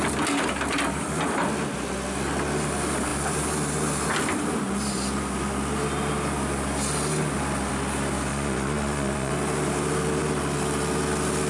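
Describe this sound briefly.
Diesel engine of a Hyundai Robex wheeled excavator running steadily under load as its bucket digs into soil, with a few short knocks from the bucket and arm.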